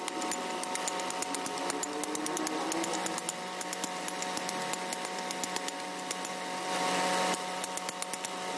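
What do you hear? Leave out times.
Small hand pick-hammer chipping a hard river-stone slab being shaped into a cobek, a rapid run of sharp taps.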